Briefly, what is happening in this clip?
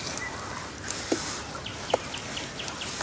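A small inflatable boat being rowed on calm water.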